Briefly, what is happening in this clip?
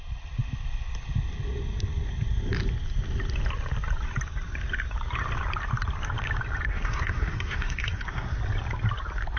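Underwater ambience through a GoPro's waterproof housing: a steady low rumble of water moving against the case, with scattered clicks.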